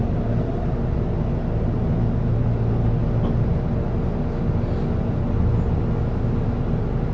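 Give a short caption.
Steady hum of a Keihan 3000-series electric train standing at an underground platform.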